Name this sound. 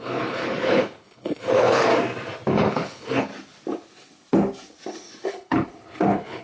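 wooden drawer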